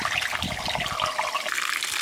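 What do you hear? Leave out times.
Cooking sounds in turn.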